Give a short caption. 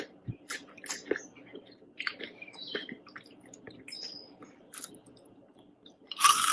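Close-up biting and chewing of crispy Korean fried chicken in a sweet soy garlic glaze, its potato-flour coating crunching loudly.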